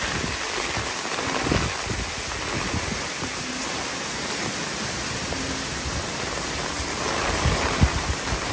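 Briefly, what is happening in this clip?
Typhoon rain falling steadily on leaves, a constant hiss.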